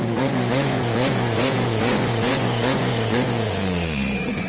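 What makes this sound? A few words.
car engine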